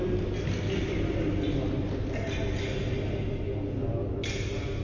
Radley, Abingdon, UK - Fencing ambience
The sounds of a fencing class in action, practising their moves as part of a beginners course in fencing for all ages. Large sports hall ambience with extractor fan and metallic fencing sounds..